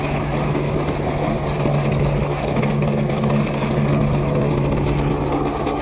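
Mountain bike rolling fast downhill over loose rock and gravel: a steady rushing noise of tyres and wind on the camera microphone, with a steady low hum underneath.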